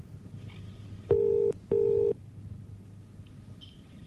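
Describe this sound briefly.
British telephone ringing tone heard down the line.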